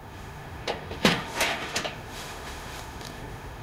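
A few faint, short knocks and clicks, mostly in the first half, over a quiet background.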